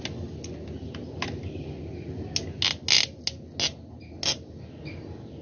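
Clear adhesive tape pulled off its roll in four short rips between about two and a half and four and a half seconds in, after a few light clicks and taps of handling the glass cup and plastic sheet.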